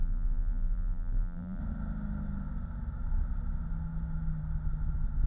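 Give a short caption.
Swapped 5.3-litre LS V8 engine and exhaust in a 1987 Oldsmobile Cutlass cruising, heard from inside the cabin as a steady low rumble with road noise.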